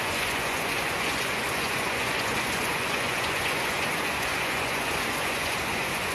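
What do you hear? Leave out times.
Steady rain falling on brick paving, a parked car and the leaves of potted plants, an even hiss with scattered closer drop hits.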